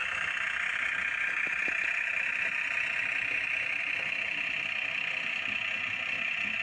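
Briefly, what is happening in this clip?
Diesel railbus engine sound from an SWD DCC sound decoder, played through the small onboard speaker of a Heljan AC railbus model.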